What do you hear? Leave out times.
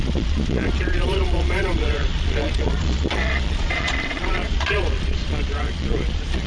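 Four-door Jeep Wrangler JK's engine running low and steady as it crawls slowly over a rock ledge.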